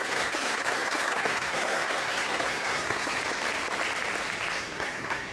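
Audience applauding: dense, steady clapping that thins and fades out near the end.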